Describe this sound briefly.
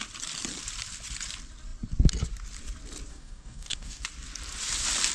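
Dry leaves and grass rustling and crackling in irregular bursts as gloved hands and a knife dig a mushroom out of the leaf litter.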